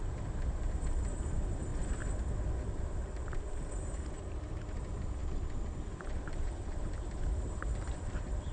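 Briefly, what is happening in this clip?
Segway Ninebot ES1 electric kick scooter ridden along a street: steady wind rush over the camera microphone with a heavy low rumble, road noise from the small wheels, a faint high whine, and a few light rattles.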